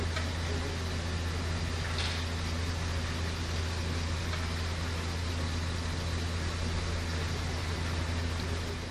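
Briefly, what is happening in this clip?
Embraer regional jet's turbofan engines running at taxi power.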